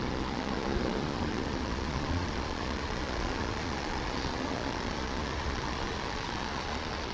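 Steady wash of breaking ocean surf, with wind rumbling on the microphone.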